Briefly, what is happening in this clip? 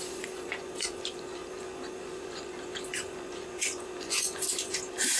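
Spoon clinking and scraping against ceramic bowls: scattered light taps.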